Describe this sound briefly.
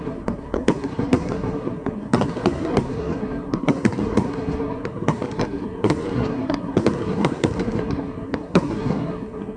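Aerial firework shells bursting in quick succession: sharp bangs, each trailing a long echoing rumble.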